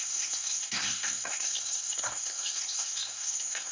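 Sliced onions, peanuts and dried red chillies sizzling in hot oil in an aluminium pan, a steady hiss with small scattered crackles, and a knock about a second in.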